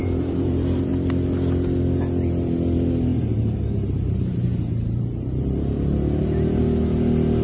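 An engine running steadily. Its pitch sinks about three and a half seconds in and climbs back a couple of seconds later.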